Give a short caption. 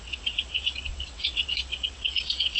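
Typing on a computer keyboard: quick runs of light key clicks.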